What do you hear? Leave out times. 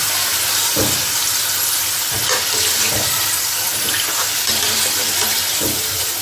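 Thin potato chips deep-frying in hot oil in a wok: a steady sizzle as the chips finish crisping. A few light clicks and scrapes come from a wire skimmer lifting them out.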